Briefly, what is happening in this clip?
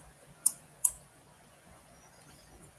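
A few sharp computer mouse clicks.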